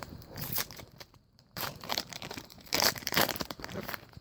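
Foil wrapper of a Pokémon trading-card booster pack crinkling and tearing as it is ripped open by hand, in irregular bursts with a short lull about one and a half seconds in. Near the end the cards are handled.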